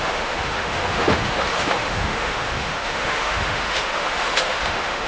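Steady rush of wind and choppy water around a Westerly Centaur sailing yacht under way, with a few brief sharp ticks.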